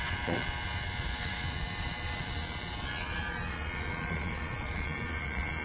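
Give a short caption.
Electric beard trimmer buzzing steadily as it trims the beard along the neck and jawline.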